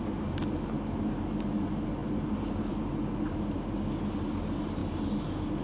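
Steady low rumble of a car heard from inside its cabin, setting in abruptly just after the start, with a few faint ticks.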